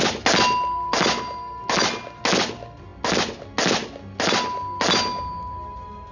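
AR-15 rifle firing about nine single shots at a steady pace, roughly one every two-thirds of a second. Steel targets ring with a clear, fading tone after several of the hits.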